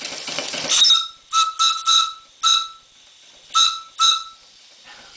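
Brass steam whistle on a PMR model live-steam boiler, blown in seven short toots in quick succession, each a clear single-pitched note. The first is slightly longer, and the last two come after a short pause.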